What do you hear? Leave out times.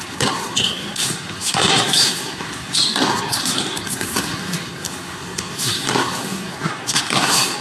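Tennis rally on an indoor hard court.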